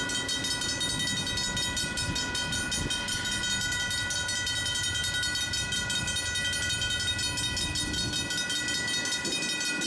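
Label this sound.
crossing bell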